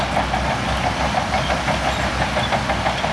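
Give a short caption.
Shantui DH17C2 bulldozer's diesel engine running steadily, with a rapid metallic clatter from its steel tracks as it works in sand.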